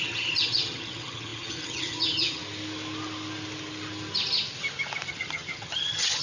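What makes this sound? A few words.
bird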